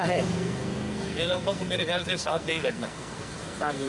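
A man talking in an outdoor street interview, over a low steady hum of a vehicle engine that fades after about a second.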